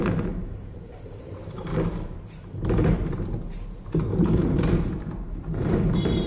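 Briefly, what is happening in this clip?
A small laminated wooden cabinet being turned and shifted across a floor by hand.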